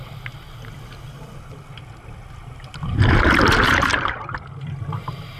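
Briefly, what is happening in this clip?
Scuba diver breathing through a regulator underwater.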